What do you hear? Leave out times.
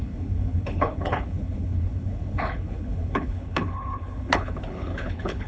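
Scattered light clicks and taps as a phone is handled and set down on a robot vacuum's plastic top.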